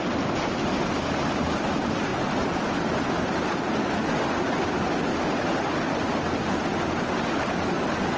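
Wastewater rushing out of a sequencing batch reactor's outlet in discharge mode, pouring down a concrete chute and splashing into the channel below. A steady, even rush of water.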